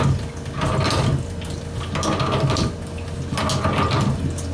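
Metal hand tool turned by hand on the compression fitting of a copper water stub-out, with short bursts of metal creaking and clicking about once a second.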